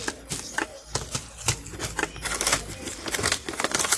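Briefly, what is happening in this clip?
Clear plastic gift bag crinkling and crackling as fingers handle it and pull its top open, a rapid run of small clicks and rustles.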